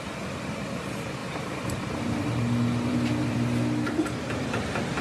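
Steady machine-shop noise. A low mechanical hum swells for about two seconds midway, and a few light metallic clicks fall near the middle.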